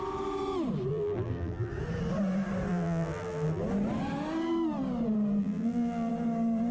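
FPV racing quadcopter's brushless motors whining as it flies. The pitch rises briefly, then drops sharply as the throttle is cut about a second in. It climbs again about four seconds in and settles back to a steady hum.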